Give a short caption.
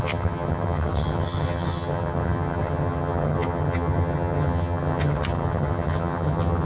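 Steady low rumble of a car's engine and tyres as it rolls slowly along a paved road.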